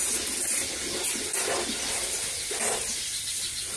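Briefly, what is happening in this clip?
A dog sniffing about, a series of short irregular snuffles and scuffs.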